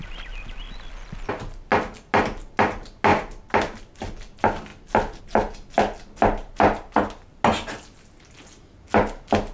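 Chef's knife chopping raw salmon scraps fine on a plastic cutting board: steady chops about three a second, starting about one and a half seconds in, with a pause of about a second and a half near the end before the chopping goes on.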